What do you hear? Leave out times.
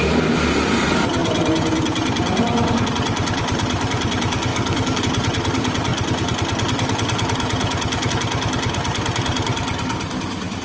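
Hero scooter's single-cylinder four-stroke engine running just after an electric self-start, heard close to the exhaust. It runs steadily, and the seller calls it a sweet sound.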